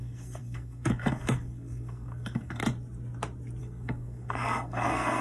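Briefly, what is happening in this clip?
A few light knocks as a stick blender is set into a plastic jug.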